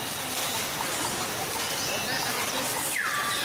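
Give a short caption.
Animal calls.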